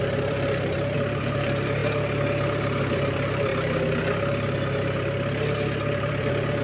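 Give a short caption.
Mahindra 475 tractor's diesel engine running steadily, with a steady whine above it.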